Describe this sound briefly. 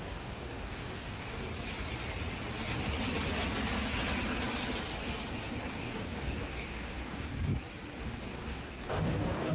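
Rainy city street ambience.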